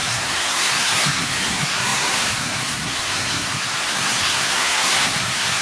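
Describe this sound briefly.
Heavy rain pouring steadily, with a low, uneven rumble underneath from wind buffeting the microphone.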